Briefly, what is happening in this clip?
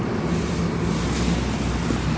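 Steady low hum of outdoor background noise with light wind on the microphone.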